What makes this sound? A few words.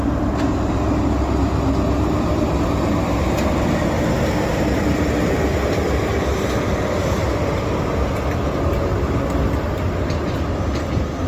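diesel train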